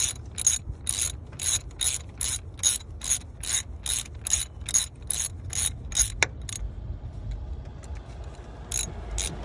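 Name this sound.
ratchet wrench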